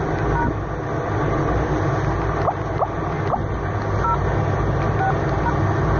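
Short two-tone keypad beeps from a G'Five Fire feature phone as the IMEI code *#06# is keyed in, a few near the start and more a little past the middle, over a steady low rumble. Three brief chirps come around the middle and are the loudest sounds.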